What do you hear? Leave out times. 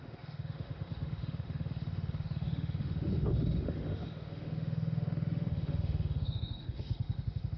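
Wind rumbling on the microphone of a moving vehicle, with engine noise underneath and a rapidly fluttering level.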